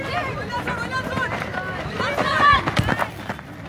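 Voices of players and spectators shouting and calling at a football match, loudest a little past two seconds in, with a single sharp thump about three seconds in.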